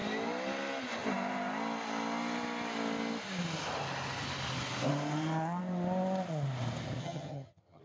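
Rally car's engine revving hard as it comes down a gravel stage towards the spectators, its pitch dropping and climbing again several times as the driver shifts and lifts. The sound cuts out abruptly about seven and a half seconds in.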